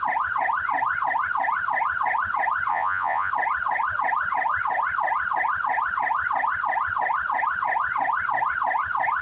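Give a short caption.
Australian police car siren in yelp mode: rapid, evenly repeating rising-and-falling sweeps, steady and unbroken.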